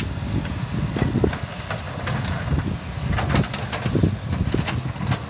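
A heavy vehicle's engine running with a steady low rumble, with irregular knocks and clicks over it.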